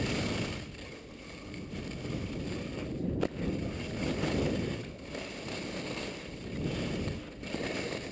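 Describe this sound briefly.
Skis scraping and carving over snow through a run of turns.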